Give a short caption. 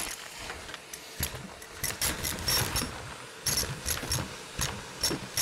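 Numatic Henry canister vacuum sucking up pennies through its metal wand.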